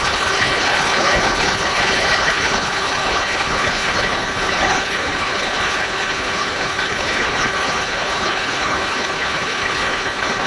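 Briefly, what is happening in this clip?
Electric motor and pusher propeller of a Tek Sumo FPV flying wing, heard from the onboard camera: a steady whining hum holding one pitch, over the rush of wind from flight.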